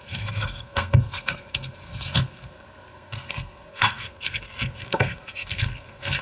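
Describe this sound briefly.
A blade and a thin plastic pry card clicking and scraping along the edge of a Huawei Y9a's back cover as its adhesive is worked loose, with scattered taps and rubbing of hands and tools on the phone.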